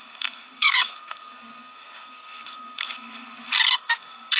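A man's voice played back sped up, so his mumbling comes out as short bursts of high-pitched, chipmunk-like chatter, over a steady low hum.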